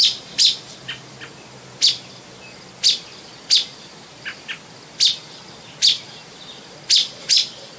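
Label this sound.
robin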